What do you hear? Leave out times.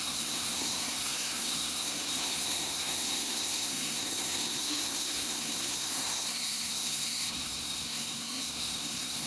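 Horizontal band sawmill cutting through a log, its blade and motor making a loud, steady, high-pitched whine and hiss.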